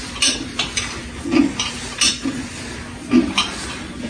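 Rogue reverse hyper machine swinging through a rep, with faint, irregular clicks and clinks from its weighted pendulum arm and plates.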